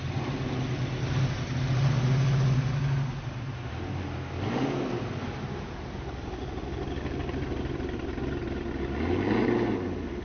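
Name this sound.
car engine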